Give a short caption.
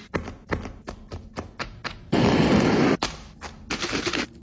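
Food-preparation sounds on a wooden board and in a steel mixing bowl.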